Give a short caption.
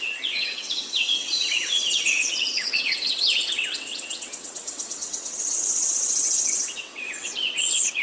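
Birds chirping and singing in busy clusters.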